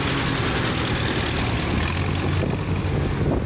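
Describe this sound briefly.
Vintage farm tractor engine running steadily as the tractor drives past.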